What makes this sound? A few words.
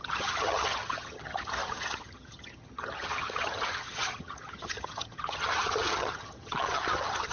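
footsteps in water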